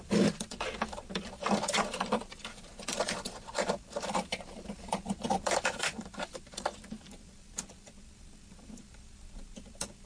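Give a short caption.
Hands handling a plastic car headlight housing and its wiring.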